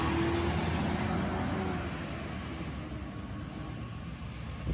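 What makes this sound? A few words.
fire engine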